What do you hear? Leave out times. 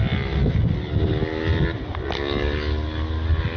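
A motor engine drones in the distance, its pitch drifting up and down, with the thud and rustle of footsteps through scrub underneath.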